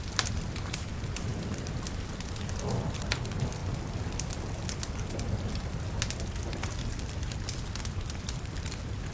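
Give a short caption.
Ambient rain and fireplace sounds: a steady rain hiss under frequent sharp crackles and pops from a wood fire.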